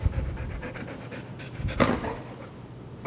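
Young golden retriever panting rapidly, with a couple of louder thumps along the way.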